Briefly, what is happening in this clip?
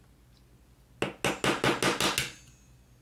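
Locking pliers striking the keyboard rivets in a 2015 MacBook Pro's aluminium top case.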